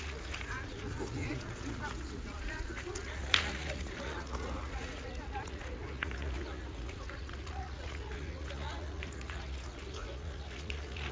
Paul-Linke-Ufer, Kreuzberg, Berlin - boule player
boule player's place at Paul-Linke-Ufer, alongside Landwehrkanal. it's the first spring day, sunny and warm, everybody seems to be out.
(geek note: SD702 DAP4060 binaural)